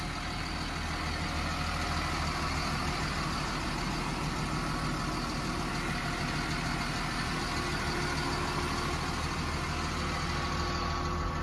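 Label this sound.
loader engine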